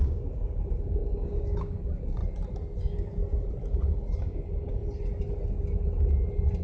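Cabin noise of an Airbus A319 rolling out on the runway after landing: a loud, steady low rumble from the wheels and engines, with a steady hum over it.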